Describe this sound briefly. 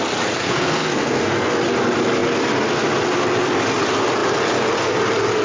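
A pack of IMCA stock cars racing on a dirt oval, their V8 engines making a loud, continuous drone whose pitch wavers up and down as the cars go around the track.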